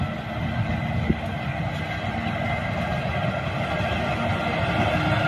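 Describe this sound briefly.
Indian Railways WAP-4 electric locomotive hauling a passenger train, approaching and passing: steady running noise with a whine, growing louder.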